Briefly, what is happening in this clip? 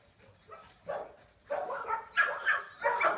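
Several small dogs barking and yapping while they play, with short quick barks overlapping most of the time.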